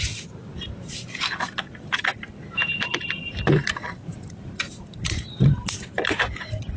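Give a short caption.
Small plastic Lego Technic parts clicking and knocking together as they are handled and fitted by hand: scattered sharp clicks at an irregular pace.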